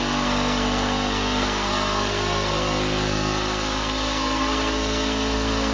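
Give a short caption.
Flashforge Adventurer 5M Pro 3D printer running its vibration compensation shake test on the Y axis, its motors vibrating the motion system. The result is a loud, steady buzz of several tones whose pitches drift slowly.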